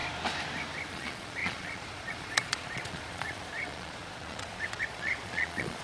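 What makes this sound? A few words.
bird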